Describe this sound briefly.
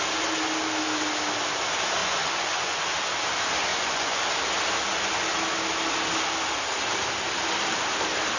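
OO gauge model diesel locomotive running on DC power with an eight-car passenger train: a steady rolling noise of the train on the track, with a faint motor whine that comes and goes.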